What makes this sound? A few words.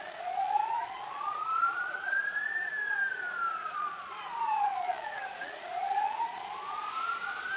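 siren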